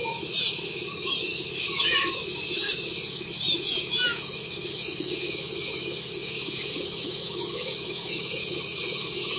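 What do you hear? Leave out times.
Steady drone and high hiss of rice-mill machinery running, with short chirps breaking in a few times.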